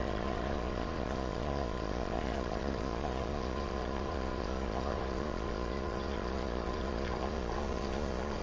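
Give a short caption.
La Cimbali Junior espresso machine's pump running with a steady hum as hot water pours from the group head into a cup to warm it.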